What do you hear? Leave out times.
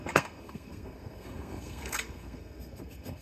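Hose-fed gas torch burning with a steady low rush as it singes the hair off cow legs.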